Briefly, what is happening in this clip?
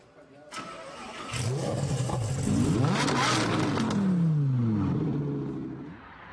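Car engine sounds: a car passes with its engine note sweeping down in pitch, a quieter rushing noise follows.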